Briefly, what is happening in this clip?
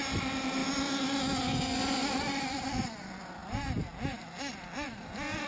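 Small nitro engine of a Hot Bodies Lightning GTX2 RC monster truck running at high, steady revs.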